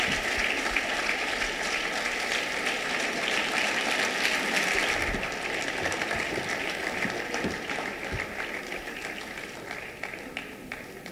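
Audience applauding, the clapping thinning out and dying away over the last few seconds.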